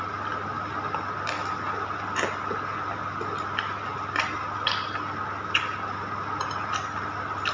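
Eating sounds: a metal spoon clicking against a glass bowl at irregular intervals, about once a second, with chewing of fried spring rolls, over a steady background hum.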